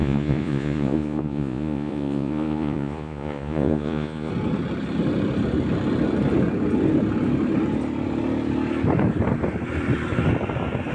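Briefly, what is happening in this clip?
Motor scooter running at road speed, with wind buffeting the microphone.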